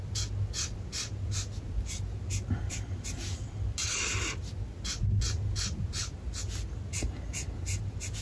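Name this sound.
marker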